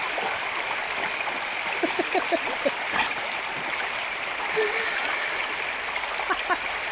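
Shallow rocky river running steadily, with a few short splashes about one and a half to two and a half seconds in and again near the end as a dog wading in it dunks and lifts its head to hunt for a stone on the bottom.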